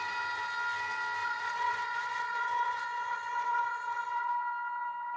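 One long horn-like note, loud and steady in pitch, held without a break.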